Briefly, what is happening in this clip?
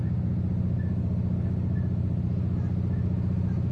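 Diesel engine of a 3000 class diesel-electric railcar, heard from inside the car.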